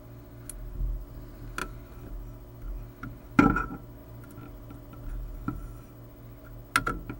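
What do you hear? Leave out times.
Tweezers and fingers handling small parts on a circuit board: scattered light clicks and taps.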